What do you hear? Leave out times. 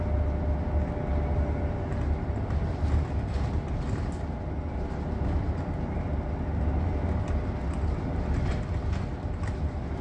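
Scania K94UB bus's rear-mounted diesel engine and driveline running under way, heard inside the passenger cabin, with heavy low road rumble, a steady hum and occasional short rattles from the bus interior.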